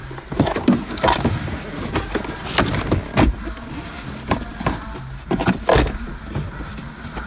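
Hard plastic glove box of a Vauxhall Corsa D being handled and fitted back into the dashboard: a string of knocks and clunks, with the loudest about half a second in and again about five and a half seconds in.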